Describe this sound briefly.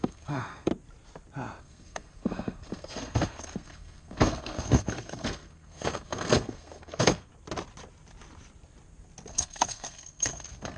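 Irregular knocks, thuds and clatter as a heavy, muddy battery pulled from the water is handled and shifted about on a plastic kayak.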